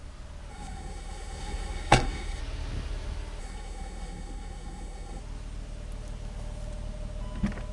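A Jeep Cherokee's rear passenger door shut with one sharp, loud thud a little over one and a half seconds in, over a steady low hum. Just before the end, a smaller click as the liftgate's release is pressed.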